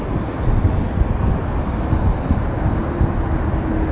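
Wind buffeting the camera's microphone: a steady, ragged rush, heaviest in the low end.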